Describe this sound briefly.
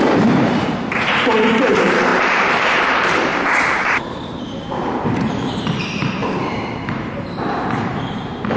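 Tennis in an indoor hall.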